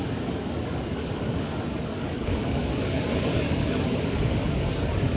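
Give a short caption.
Ocean surf, a steady rushing wash with wind buffeting the microphone.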